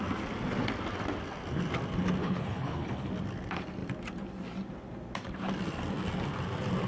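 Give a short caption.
1960s-built HO-scale model steam switcher locomotive running along its track: the small electric motor and gearing whirr steadily, swelling and fading, with occasional sharp clicks.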